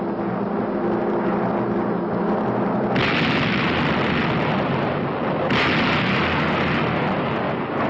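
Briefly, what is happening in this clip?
Battleship main guns firing broadsides: a heavy, rolling blast already under way.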